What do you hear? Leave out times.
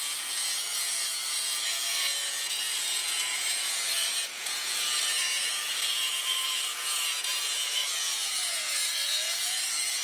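Angle grinder with an abrasive disc grinding down the weld bead on a steel truck rear axle housing.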